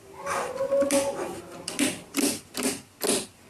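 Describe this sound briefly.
Fingers tapping lightly on the plastic cover of a household electrical panel.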